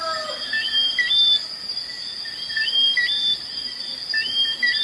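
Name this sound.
frogs and rooster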